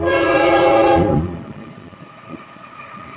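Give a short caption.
Union Pacific freight train's locomotive air horn sounding a chord of several notes.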